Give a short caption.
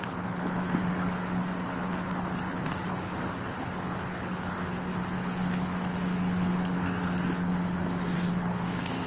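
Wood fire crackling under a grill grate, with scattered sharp pops, a few of them louder, over a steady faint hiss.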